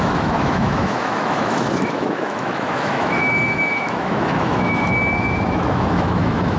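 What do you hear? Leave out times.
Downtown street traffic: a steady rush of passing cars and engines.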